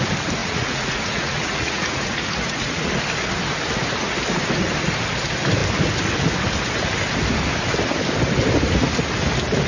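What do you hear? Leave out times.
Steady rain with rolling thunder.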